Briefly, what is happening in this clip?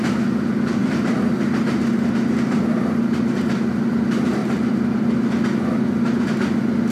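Inside a diesel multiple-unit passenger train at speed: a steady low engine drone, with frequent clicks of the wheels over the rails.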